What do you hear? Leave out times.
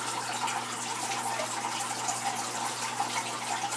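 Aquarium water circulating at the surface: a steady trickling, splashing wash with small scattered drips, over a faint low electrical hum.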